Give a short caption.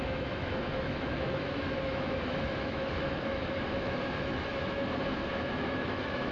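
Vintage Moscow metro car running in a tunnel, heard from inside the passenger car.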